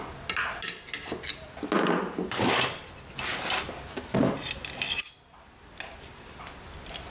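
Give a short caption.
Metal parts being handled and set down on a wooden workbench: irregular clinks and knocks as a steel shaft and cast-iron plate are taken off freshly poured babbitt bearing blocks.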